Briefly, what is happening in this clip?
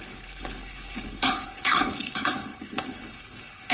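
Plastic spoon stirring chopped huitlacoche and onion in an enamel pot over low heat, with a low sizzle underneath.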